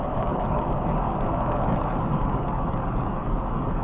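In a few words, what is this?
car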